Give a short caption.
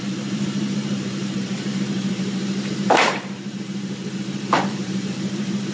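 A steady low mechanical hum, with a few sharp wooden knocks as boards are handled on a utility trailer.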